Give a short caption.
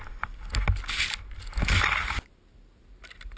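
Skis running through deep powder snow, heard through a helmet-mounted camera's microphone.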